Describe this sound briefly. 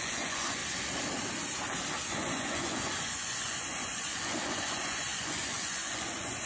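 Pressure washer jet spraying a white wooden picket fence, a steady hiss of water striking the boards as it strips off green growth.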